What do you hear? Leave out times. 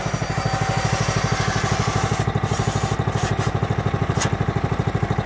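Small engine of a Clarke portable bandsaw mill running steadily, with abrupt changes in tone where the footage jumps.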